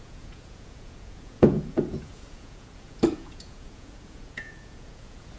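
Bar tools handled on a counter: light knocks, two close together about one and a half seconds in and another a second and a half later, then a brief faint ring.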